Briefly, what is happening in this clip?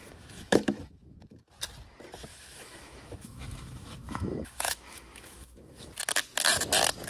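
Cardboard box and white foam packing wrap being handled as a motorcycle engine guard is unboxed: irregular rustling and scraping of cardboard and foam.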